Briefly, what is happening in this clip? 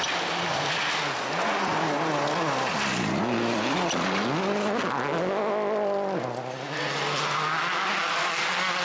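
A run of 2.0-litre turbocharged four-cylinder World Rally Cars, among them a Peugeot 307 WRC and a Ford Escort WRC, driven hard past one after another at stage speed, their engines rising and falling in pitch through gear changes and lifts.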